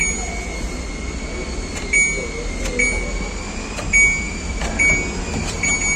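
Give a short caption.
Control panel of an IFB Senator Aqua SX front-loading washing machine beeping as its program dial is clicked round step by step.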